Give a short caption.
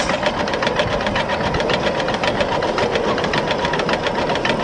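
Coal-fired 7½-inch-gauge live-steam model of a Long Island Rail Road H-10 2-8-0 running under steam, heard up close from alongside: fast, steady, rhythmic exhaust beats mixed with the clatter of its rods and wheels.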